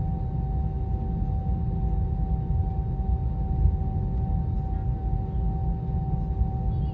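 Airliner cabin noise: a steady low rumble from the jet engines and cabin air system, with a constant hum over it.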